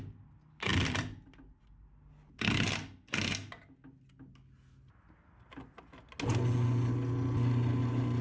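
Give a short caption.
A few short knocks and scrapes.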